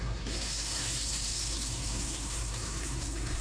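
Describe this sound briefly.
Water gushing from an open copper tub-spout stub-out and splashing into the bathtub.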